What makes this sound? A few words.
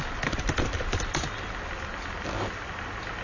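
keyboard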